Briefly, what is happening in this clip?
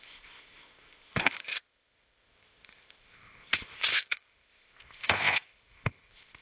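Snowboard sliding and turning through deep snow.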